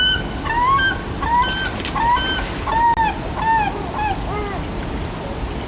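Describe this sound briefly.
A bird calling.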